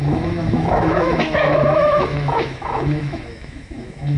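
Four-week-old puppies squealing and whining as they play-fight, the calls loudest about one and a half seconds in.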